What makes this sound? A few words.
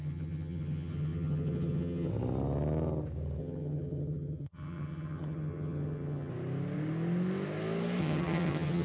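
car exhaust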